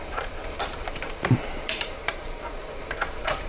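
Irregular light metallic clicks and ticks as a wrench grips and twists a bass clarinet's metal receiver, whose epoxy joint has been softened by heating, against the plastic body.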